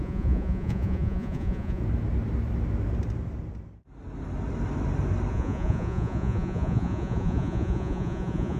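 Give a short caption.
Tour motor coach driving, heard from inside the cabin: a steady low engine and road rumble.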